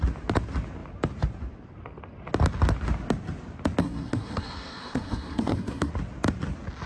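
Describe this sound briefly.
Aerial fireworks bursting overhead.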